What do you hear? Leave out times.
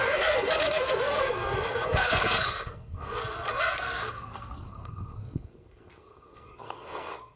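Radio-controlled rock crawler's brushless electric motor and geared drivetrain whining as the truck crawls over rock.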